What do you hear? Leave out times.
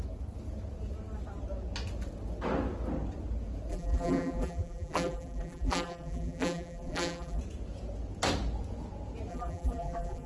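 A rattan chair frame being dismantled by hand: faint working noises.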